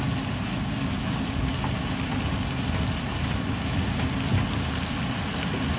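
Ground chicken and sliced burdock sizzling in a frying pan as the soy sauce, sake and mirin reduce, stirred with a spatula. A steady low hum runs underneath.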